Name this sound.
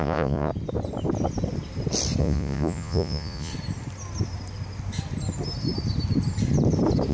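wind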